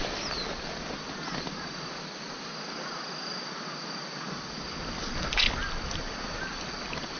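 A steady, high-pitched insect trill, with one sharp click about five and a half seconds in.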